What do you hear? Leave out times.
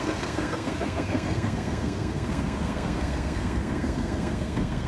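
CSX freight train rolling past close by, a long string of covered hopper cars with wheels running on the rails.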